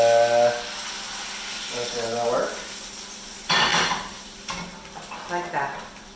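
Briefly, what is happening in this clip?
Food sizzling faintly in a frying pan on the stove.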